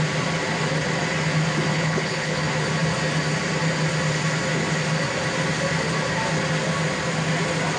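Steady hiss of steam venting from the Yosemite Mountain Sugar Pine Railroad's Shay locomotive No. 10 as it stands with its fire up, over a low even hum, unchanging throughout.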